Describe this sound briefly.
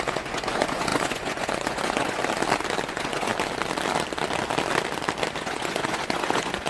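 Steady rain falling on the fabric tops of pop-up canopies, a dense, even patter of many small drops.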